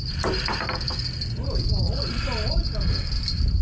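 A steady, high-pitched insect drone, like crickets, under a low rumble, with a voice heard briefly about halfway through.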